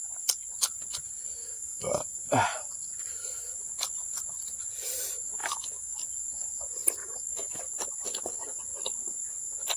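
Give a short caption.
Insects chirring steadily in two high, unbroken tones, with close-up clicks and wet smacks of chewing and lip-smacking as gelatinous boiled cow skin is eaten.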